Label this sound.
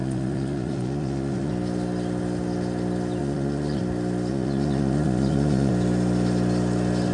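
swamp cooler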